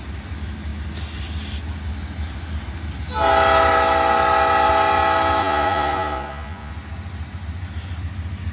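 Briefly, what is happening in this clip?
CSX freight train's diesel locomotives rumbling steadily as the train rolls past, with the lead locomotive's multi-chime air horn sounding four blasts, the third one short. The long, long, short, long pattern is the standard warning signal for a grade crossing.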